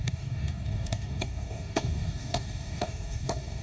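A macaque chewing and smacking on fruit close up: sharp wet clicks about two a second, over a low rumble of wind on the microphone.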